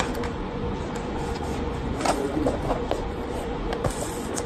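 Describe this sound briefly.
Hands handling a glasses case and its plastic wrapping: scattered small clicks, taps and rustles.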